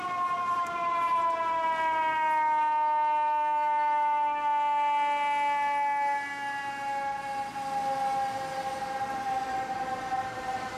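A fire engine's mechanical siren, a Federal Q2B, coasting down in one long, slowly falling wail. Street traffic runs underneath.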